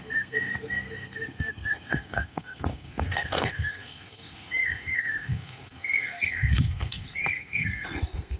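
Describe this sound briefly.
Outdoor ambience of birds calling now and then.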